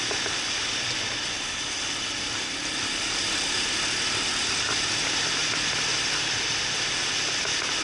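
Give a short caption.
Suzuki LT-Z400 quad running fast over a rough dirt track, heard through a camera mounted on the machine: a steady hiss of wind and engine noise.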